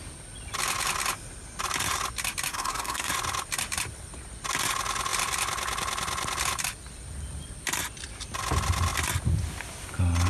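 Camera shutters firing in rapid bursts: several runs of fast clicks, each lasting about a second or two, with short pauses between them.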